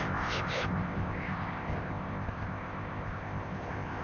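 Steady low rumble, with a few short hissing breaths in the first second from a man straining to bend a steel wrench by hand.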